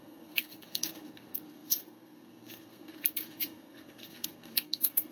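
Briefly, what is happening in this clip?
Tape being wrapped around a plastic spoon handle and popsicle sticks: a scatter of short, faint crackles and clicks at irregular intervals.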